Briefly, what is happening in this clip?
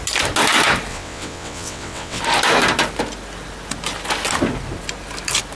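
Irregular clicks, taps and short scrapes from a hand tool and gloved hands working a skinned skate wing on a cutting board, trimming away leftover thorns.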